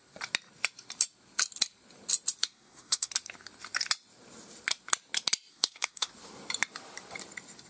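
Stanley 99E utility knife's zinc die-cast body halves and blade being handled and pressed together, giving many irregular sharp metal clicks and light scrapes.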